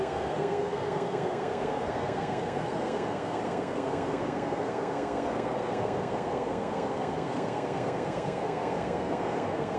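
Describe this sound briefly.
JR East 209-500 series electric commuter train pulling out of an underground station platform and gathering speed, with a steady, loud rumble of wheels on rail. Faint rising whine tones come through as it accelerates away.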